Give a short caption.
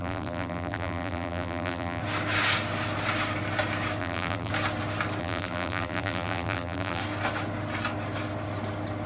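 Dry spaghetti rattling and sliding out of its cardboard box into a pot.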